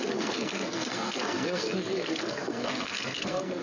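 Untranscribed voices of people talking at an outdoor ice-hole pool, with faint sloshing water as a man stands in the icy water.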